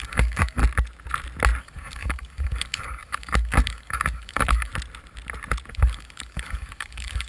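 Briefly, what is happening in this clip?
Snowmobile ploughing through deep powder, heard through a helmet camera: snow and wind buffet the microphone with a deep rumble and many sharp knocks, in two long stretches with a quieter spell between them and after them.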